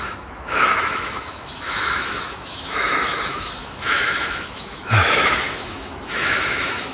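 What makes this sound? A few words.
breathing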